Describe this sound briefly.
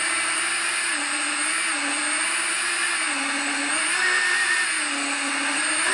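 FPV quadcopter's motors and propellers whining, the pitch rising and falling again and again with the throttle, heard from the camera on board.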